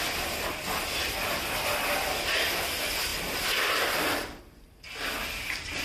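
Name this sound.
hose spray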